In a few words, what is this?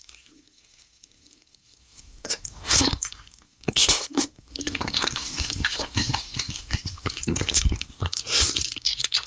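pouring water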